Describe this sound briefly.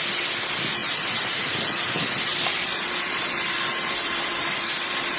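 Angle grinder fitted with a flap disc grinding rust off a steel axe head: steady motor whine under a loud grinding hiss.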